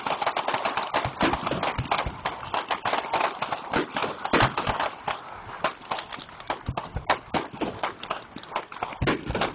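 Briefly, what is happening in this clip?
Fireworks display: shells launching and bursting in a rapid, nearly continuous run of sharp bangs and crackling.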